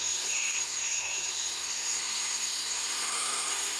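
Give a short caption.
Eufy HomeVac H20 cordless handheld vacuum running with its crevice attachment, a steady high motor whine over rushing suction.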